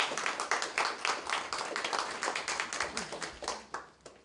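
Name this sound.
applause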